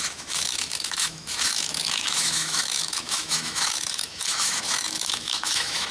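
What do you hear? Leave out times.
Scissors snipping a row of short fringe cuts into folded brown packaging paper, one cut after another, with the paper rustling in the hand between cuts.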